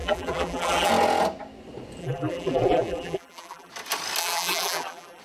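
Car assembly-line machinery running with a low rumble, with three short bursts from a handheld cordless power tool, at about one, two and a half and four and a half seconds in.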